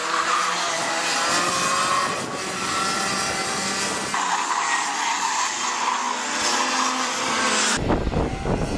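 Several racing kart engines running at speed on track, their pitch wavering up and down as they go through the corners. The sound changes abruptly twice, about four and seven and a half seconds in, the last part louder and fuller.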